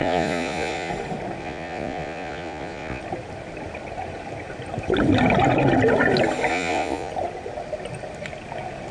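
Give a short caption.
Scuba diver breathing through a regulator underwater.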